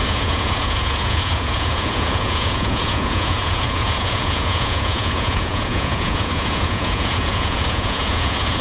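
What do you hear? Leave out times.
Freefall wind rushing over a skydiving camera's microphone: a loud, steady rumble and hiss. It opens at the jump plane's open door.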